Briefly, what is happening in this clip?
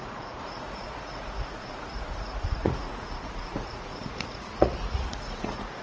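Insects chirping steadily outdoors.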